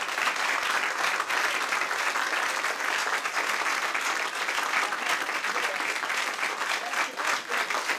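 Crowd applauding steadily: many hands clapping at once.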